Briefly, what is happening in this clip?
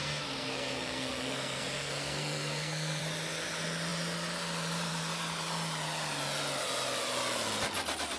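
The 466-cubic-inch turbocharged diesel engine of an Allis-Chalmers Hot Farm pulling tractor runs hard, pouring out black smoke, as it drags the weight sled down the track.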